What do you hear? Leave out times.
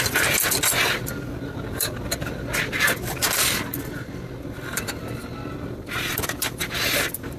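Scattered light clicks, taps and short scrapes of wooden wick-centering sticks and metal candle tins being handled and set down on a countertop.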